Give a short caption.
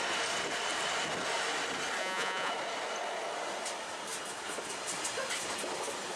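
Freight train running through at speed.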